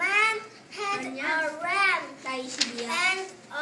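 A young child's high voice reading an English tongue twister aloud slowly, in short drawn-out words with brief pauses between them.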